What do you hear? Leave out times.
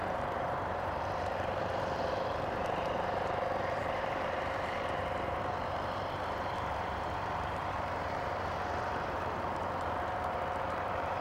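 The AT-10 blimp's engines and ducted propellers running steadily, a constant engine drone with a steady hum under it.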